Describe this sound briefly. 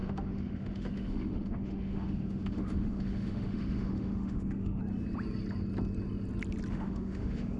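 Steady low drone of a nearby motorboat's engine, with small water splashes and clicks around the kayak.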